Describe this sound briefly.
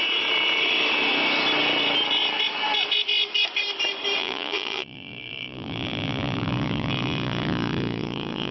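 Motorcycles riding past with horns honking repeatedly, in many short and long blasts, over engine noise.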